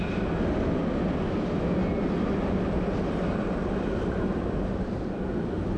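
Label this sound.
tram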